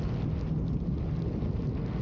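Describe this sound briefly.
Ducati DesertX's 937 cc Testastretta V-twin engine running as the bike rides along a dirt track, with wind rushing over the microphone.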